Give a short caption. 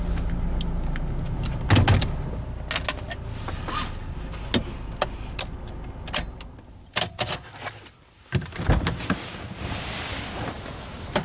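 Car engine running at low speed with a steady hum that shifts in pitch.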